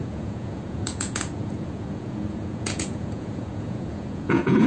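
Small clicks and handling noises of fingers working a piece of wooden toothpick into the split stem base of a rose cutting: a few sharp clicks, a quick cluster of them just after a second in, and a louder handling noise near the end.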